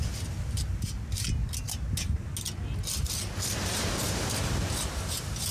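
Metal tongs clicking and scraping on a small portable grill's wire grate, in quick irregular taps, over a steady low wind rumble on the microphone.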